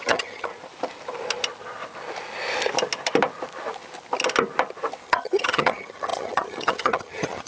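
Socket ratchet clicking in repeated short bursts as it tightens an oil filter housing cap with a 32 mm socket, worked back and forth a small part of a turn at a time.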